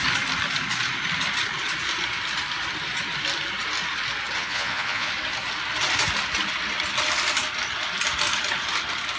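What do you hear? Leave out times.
HO scale model train running on the layout's track: a steady rolling hiss with scattered light clicks.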